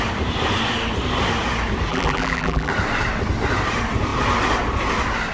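Electric limited express train passing at speed over a steel girder bridge: a loud, steady rush of wheels rumbling and clattering on the rails, which drops away as the train clears.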